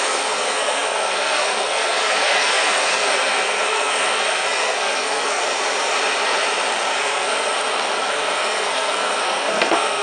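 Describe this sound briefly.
Gas torch flame burning with a steady hiss as it heats a connecting rod's small end for a press fit onto the piston pin.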